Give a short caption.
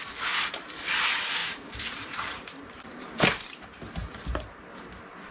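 Handling noises as seasoned turkey breasts are moved into a pan.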